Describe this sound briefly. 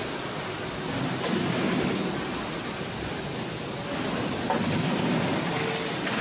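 Steady machine noise with a high hiss from a large horizontal stator coil winding machine running on a factory floor, with no distinct rhythm and a couple of mild swells in level.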